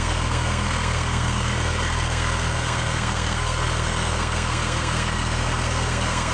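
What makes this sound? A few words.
car engine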